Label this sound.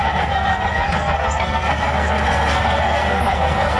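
bulldozer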